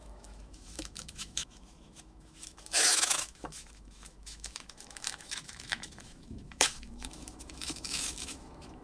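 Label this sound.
masking tape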